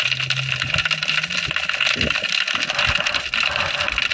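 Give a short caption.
Underwater crackle: a constant fizz of many tiny clicks, the sound of snapping shrimp, picked up by a submerged camera. A low hum comes and goes underneath.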